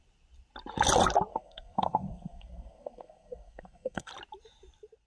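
Water splashing and gurgling around a camera as it dips under the sea surface and comes back up. There is a loud splash just over half a second in, muffled sloshing, and another splash shortly before the end.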